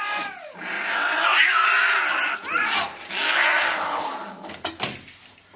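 Angry domestic cat yowling and growling in about three long, rough stretches as it is pulled from its carrier and held down with handling gloves, a defensive, fearful cat. The sound fades near the end.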